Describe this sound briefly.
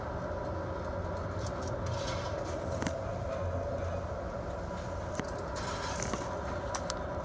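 Fishing boat's engines and machinery droning steadily with a held hum, heard on board in heavy seas.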